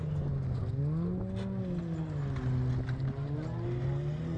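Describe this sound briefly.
Several wreck-race cars' engines racing on a dirt track, revving hard and overlapping. The loudest engine's pitch repeatedly drops and climbs again as the drivers lift off and accelerate through the corners.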